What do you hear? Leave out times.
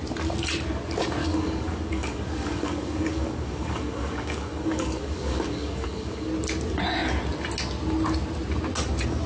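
Metal fork clinking and scraping against a glass baking dish, with chewing between the clinks.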